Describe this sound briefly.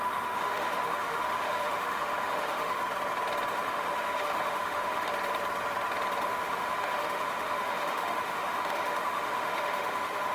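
Vertical milling machine running.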